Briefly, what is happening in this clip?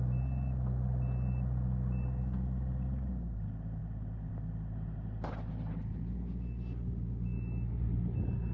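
Hitachi ZX35U-2 mini excavator's diesel engine running steadily.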